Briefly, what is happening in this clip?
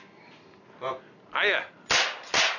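Air pistol shots.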